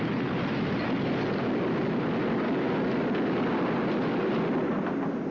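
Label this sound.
wind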